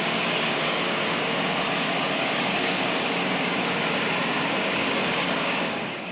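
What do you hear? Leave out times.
Engine of a 4.0 m³ self-loading concrete mixer running steadily as the machine manoeuvres and works its loading bucket.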